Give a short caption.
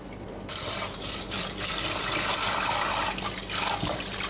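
Kitchen tap running into a stainless steel bowl of rice in the sink while a hand rubs the grains to wash them.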